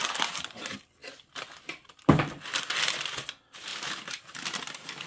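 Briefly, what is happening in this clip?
Brown kraft packing paper crinkling and rustling as it is handled and pulled open, in irregular bursts with short pauses.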